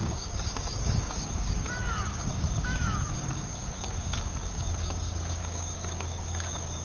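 Steady high-pitched insect chorus, with two short bird chirps about one and a half and two and a half seconds in, over a low rumble; a low steady hum comes in about four and a half seconds in.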